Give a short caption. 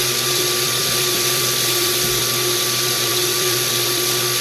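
KitchenAid Multicooker stir tower's motor running steadily, turning the stirring paddle through food in the pot: an even hum with a high hiss that never changes.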